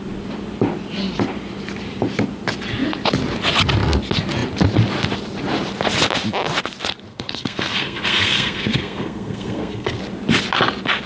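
Purple slime being squished and poked by hand in a small plastic tub, giving irregular sharp clicking pops.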